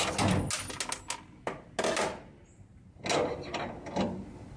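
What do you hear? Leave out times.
Hand ratchet wrench clicking in runs of rapid clicks as a bolt on a bus bay door's strut bracket is turned.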